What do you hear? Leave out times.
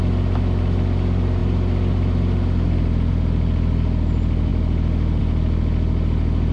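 Kubota U17 mini excavator's three-cylinder diesel engine running steadily.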